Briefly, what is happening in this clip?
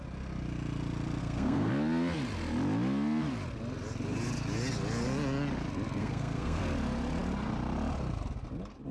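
KTM dirt bike engine running under the rider, heard close up from the bike, its pitch rising and falling several times as the throttle is opened and closed.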